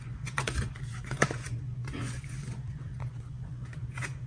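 A folded paper instruction leaflet being unfolded and handled, giving a few sharp crinkles and clicks, the sharpest about one and a half seconds in. A low steady hum runs underneath.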